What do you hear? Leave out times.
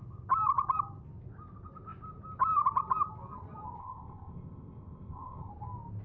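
Zebra dove (perkutut) cooing.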